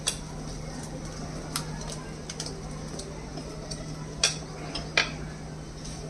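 A wire whisk and glass mixing bowl clink lightly as thick batter is scraped out into an aluminium tray: scattered sharp clicks, the two loudest about four and five seconds in, over a steady low hum.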